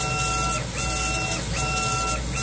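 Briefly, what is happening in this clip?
Laguna laser engraver working a bamboo board.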